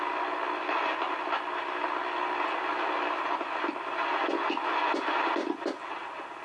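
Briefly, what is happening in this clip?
Hallicrafters SX-100 shortwave receiver's speaker hissing with static and a few steady whistling tones as the tuning is turned.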